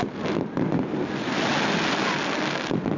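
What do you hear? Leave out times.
Fireworks display.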